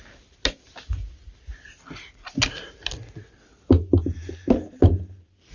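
Handling noise as a JBL EON 712 powered PA speaker is lifted and set onto a tripod speaker stand: a sharp knock about half a second in, another a couple of seconds later, then a cluster of clunks near the end as the speaker is seated on the stand.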